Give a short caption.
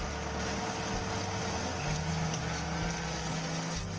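Hydraulic excavator's diesel engine running steadily, heard from inside the operator's cab, with a constant low hum.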